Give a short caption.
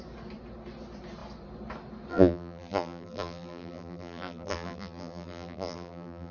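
Bread dough being kneaded by hand in a stainless steel mixing bowl: faint irregular squishes and taps of hands and bowl.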